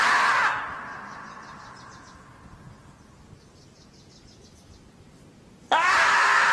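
The 'screaming marmot' meme: a marmot standing upright gives a loud scream about a second long that dies away slowly, then screams again about five and a half seconds in.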